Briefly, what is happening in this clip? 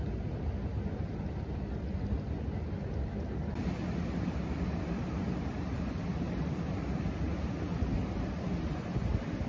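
Steady rushing outdoor noise, deep and rumbling, of the kind made by wind on the microphone or flowing water.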